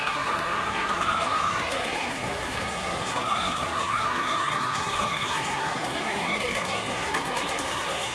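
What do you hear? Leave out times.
Parade crowd: many voices talking and calling out at once, a steady hubbub of overlapping speech with no single voice standing out.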